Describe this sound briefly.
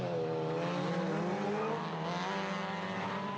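Tuned Renault 5 GT Turbo's turbocharged 1.4-litre four-cylinder engine revving hard up and down through the gears at speed.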